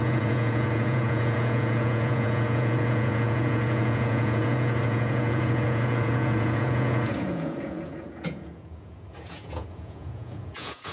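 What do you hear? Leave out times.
Metal lathe running with a steady hum while its cutting tool takes a light pass across the squish band of a Husqvarna 372XP chainsaw cylinder.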